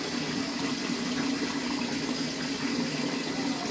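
Water from a tap running in a steady stream into a large basin already full of water.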